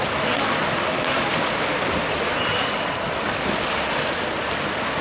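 Steady rush of water churned up by kayak paddles and hulls during kayak polo, with two sharp knocks about half a second and just over a second in.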